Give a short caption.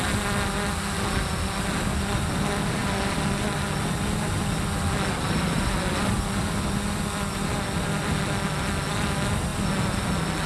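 Multirotor drone motors and propellers buzzing steadily in flight, the pitch wavering as the throttle changes. Late on there is one quick rise and fall in pitch.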